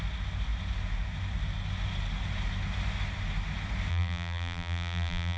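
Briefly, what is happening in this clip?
Car travelling at road speed: a steady, loud rush of wind and tyre noise with a heavy low rumble.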